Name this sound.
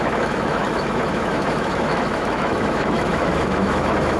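vehicle engine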